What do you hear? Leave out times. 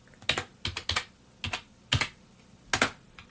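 Typing on a computer keyboard.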